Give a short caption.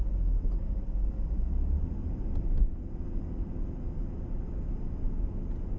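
Car driving: a steady low engine and road rumble, its engine note drifting slowly up and down.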